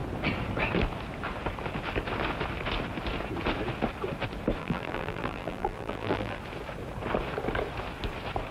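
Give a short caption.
Hoofbeats of several ridden horses on dry, rocky ground.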